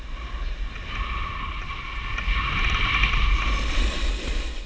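Snowboard sliding and scraping over packed snow on a downhill run, with wind buffeting the action camera's microphone as a heavy low rumble. The scraping hiss grows louder about two seconds in.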